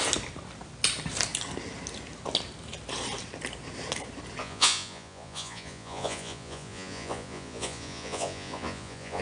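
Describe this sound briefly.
Close-up eating sounds of a Hawaiian pizza slice dipped in ranch.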